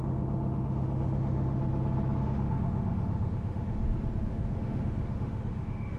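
A ship's engines running with a steady, even hum.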